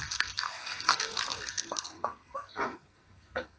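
A serving spoon working thick, wet lentil curry in a ceramic plate. For about two and a half seconds there is wet slopping and scraping with small clinks, then four or five separate clinks of the spoon on the plate.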